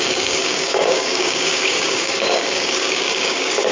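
Pigeon breasts sizzling steadily in butter and oil in a frying pan, with a few short clicks and scrapes of utensils against the pan as the melted butter is basted over the meat.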